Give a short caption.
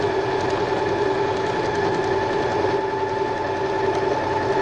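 Sewing machine stitching a straight seam. It makes a short run and stops briefly.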